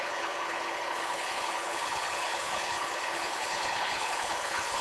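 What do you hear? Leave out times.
Power grinding of saw-blade steel: a bench belt grinder running with the ulu blank pressed against the belt. The sound changes several times.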